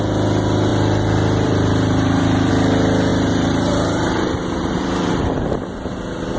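An engine running at a steady speed with an even hum. About four seconds in, the hum weakens and rougher noise takes over.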